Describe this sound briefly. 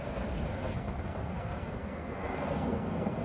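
Freight train approaching and passing close by, its car-transporter and covered wagons rumbling and clattering over the rails.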